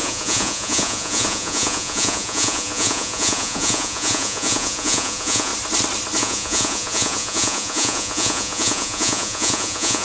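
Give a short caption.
Model Lincoln cross-compound steam engine running on compressed air.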